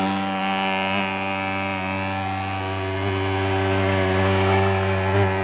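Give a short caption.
Swingfog pulse-jet thermal fogger running steadily while spraying insecticide fog: a loud, even, low-pitched buzz that holds one pitch throughout.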